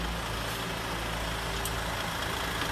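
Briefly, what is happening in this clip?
Radio-controlled model excavator and trucks running with a steady mechanical hum.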